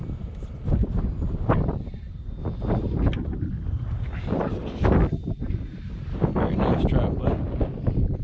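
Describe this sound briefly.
Wind buffeting the microphone as a steady low rumble, with indistinct voices breaking through now and then.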